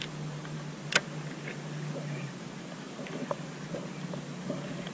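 Baitcasting reel being wound in, giving faint ticking with a couple of sharp clicks, over a steady low hum that stops about two seconds in.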